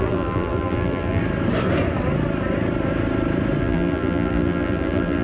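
Compact track loader's diesel engine running steadily at a constant speed, with a short sharp noise about two seconds in.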